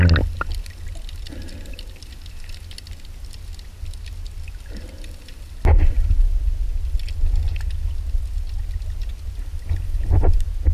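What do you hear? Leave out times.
Muffled water sloshing and gurgling heard through a submerged camera, a low rumble under faint scattered ticks.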